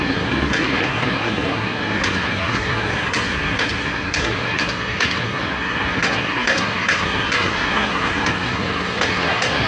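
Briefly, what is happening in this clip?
Street traffic waiting at a light.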